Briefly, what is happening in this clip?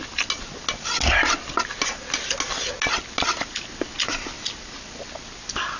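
Metal spoon clinking and scraping against a thin aluminium pot, with close-miked chewing and mouth sounds between the clinks.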